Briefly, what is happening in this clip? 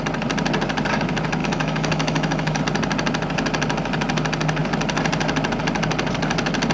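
Film projector running: a steady, fast mechanical clatter over a low hum.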